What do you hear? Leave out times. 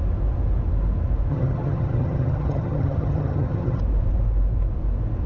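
Car engine and cabin noise heard from inside a car moving slowly, with occasional clicks and knocks.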